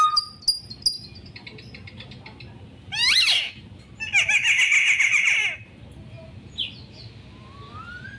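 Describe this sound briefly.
Sulawesi myna (raja perling) singing a varied, loud series of sharp whistles that sweep up and down.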